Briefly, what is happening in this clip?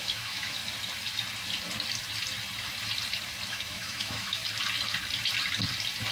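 Faucet water running steadily into a stainless steel sink while hands are rubbed and rinsed under the stream.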